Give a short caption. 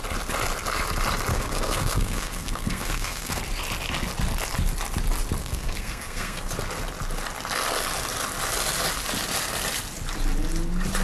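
Plastic wrap crinkling and rustling as a sheet of tart dough covered in it is pressed into a fluted tart pan by gloved fingers.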